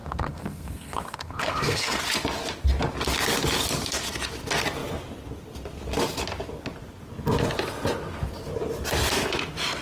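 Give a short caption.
A sheet of origami paper being folded and creased by hand.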